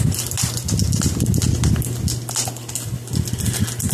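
Fingers picking at the plastic shrink-wrap on a Blu-ray case: scattered light clicks and small crinkles of plastic.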